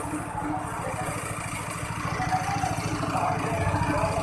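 Small petrol engine driving a wet coffee pulper, running steadily with a fast, even firing beat.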